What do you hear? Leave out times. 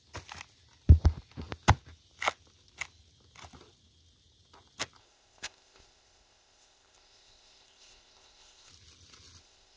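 Hatchet chopping into a dead, splintered wooden stump.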